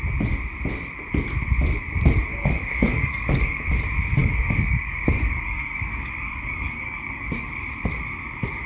Soundscapes > Nature
Nature recording in the redwoods using Tascam dr-05 field recorder